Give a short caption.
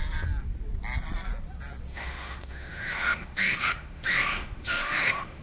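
Waterfowl calling: a long series of short, repeated honking calls.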